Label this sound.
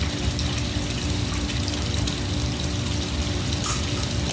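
background noise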